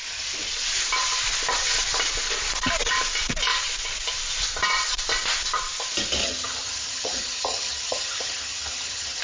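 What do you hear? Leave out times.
Pork ribs frying in a hot wok, stirred and tossed with a wooden spatula that scrapes and knocks against the pan over a steady sizzle.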